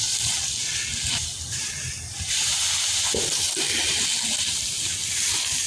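Crackling rustle of dry rice straw as bundled paddy sheaves are handled and lifted, growing louder about halfway through.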